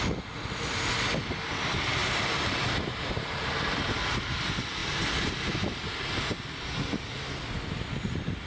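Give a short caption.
Alstom Coradia LINT 41 diesel railcar pulling out.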